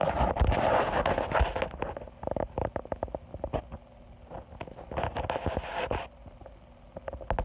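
Close rustling and scraping of crumpled paper bedding in a hamster cage, in two bursts, with many sharp clicks and knocks against the plastic cage.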